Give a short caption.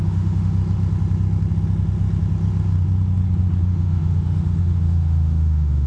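Ducati Monster 620's air-cooled two-valve L-twin engine running under way, heard from the rider's seat.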